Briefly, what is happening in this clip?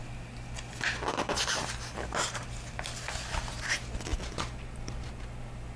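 Glossy paper pages of a flexible softcover magazine being handled and turned.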